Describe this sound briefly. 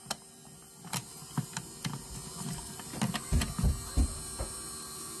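Irregular plastic clicks and knocks as a small plastic makeup brush washing machine is handled and its clear plastic lid is opened.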